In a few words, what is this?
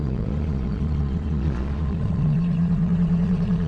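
car engine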